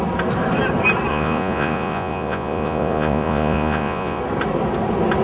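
Steady noise of freeway traffic heard from inside a car stopped on the shoulder, with a fast, regular ticking of about three ticks a second running through it.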